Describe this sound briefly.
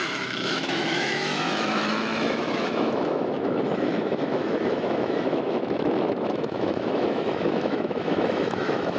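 Two drift cars, Nissan 240SX chassis, sliding in tandem: engines revving up and down hard over the rushing of sliding tyres.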